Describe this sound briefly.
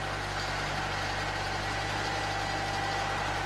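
An engine running steadily at constant speed: an even drone with a steady whine over it.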